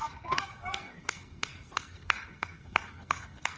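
Steady hand clapping, about three claps a second, cheering on runners.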